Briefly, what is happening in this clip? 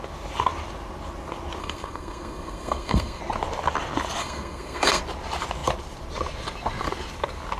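A cardboard after-shave balm carton being handled and its top flap pulled open: scattered light taps, rustles and clicks.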